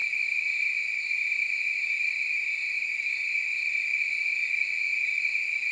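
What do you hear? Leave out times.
A chorus of crickets, many chirping at once in a steady, unbroken high-pitched drone.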